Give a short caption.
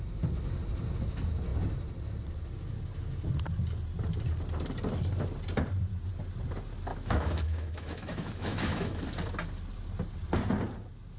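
Rear-loader garbage truck's engine running steadily.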